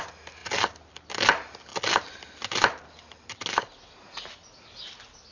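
Chef's knife chopping onion on a wooden cutting board: about six sharp knocks at a steady, unhurried pace. The chopping stops about four seconds in.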